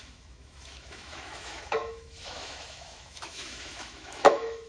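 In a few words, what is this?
squeegee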